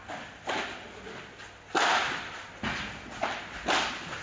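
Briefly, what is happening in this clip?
Padel rally: the ball is struck by the rackets and bounces off the court and walls, giving about seven sharp pops at an irregular pace.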